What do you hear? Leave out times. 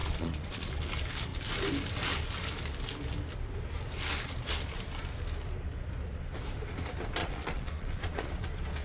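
Plastic bag and cardboard box rustling and crinkling in repeated bursts as a toy is drawn out of its packaging, over a low steady hum.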